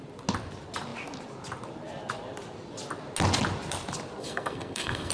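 Table tennis ball clicking off rackets and bouncing on the table: a few spaced clicks, a loud knock about three and a half seconds in, then a quicker run of clicks, as in a rally.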